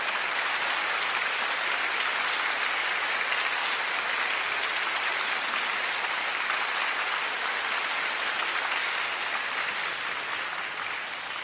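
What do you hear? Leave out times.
Audience applauding steadily in a concert hall as a band performance ends.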